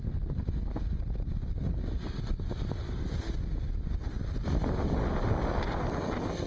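Strong wind buffeting the microphone. Near the end, the steady tone of an RC model plane's motor joins in as the plane rolls out for takeoff.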